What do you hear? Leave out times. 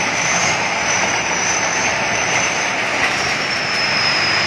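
Tracked rice combine harvester driving and turning on a paved road, its engine running steadily under load, with a high whine that rises and falls again and again.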